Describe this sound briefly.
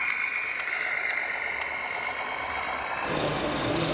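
Radio-controlled scale model trucks running.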